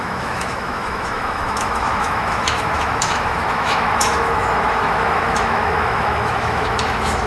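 A few scattered light metal clicks and ticks as a folding steel tire step is handled and its adjusters are worked, over a steady low background noise.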